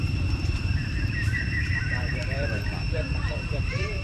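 A steady, high, even drone typical of insects, over a low rumble, with short chirping calls that start about a second in.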